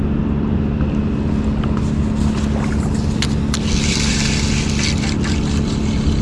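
A boat motor running steadily with a low, even drone. A few light clicks come around the middle, and a hiss joins in about three and a half seconds in as a spinning reel is cast and cranked.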